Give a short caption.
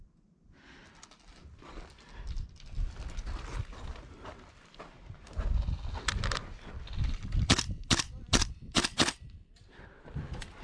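An airsoft rifle firing in strings of sharp, snapping shots.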